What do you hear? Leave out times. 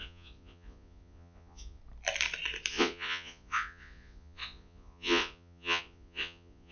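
Close-miked crunchy chewing of small pickled peppers.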